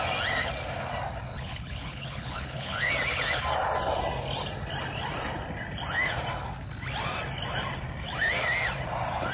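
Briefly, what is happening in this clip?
Arrma Senton RC short course truck's electric drive whining up and down in pitch again and again as it accelerates and slides on asphalt, with tyre squeal from its nearly bald Duramax Speedtreads street tyres.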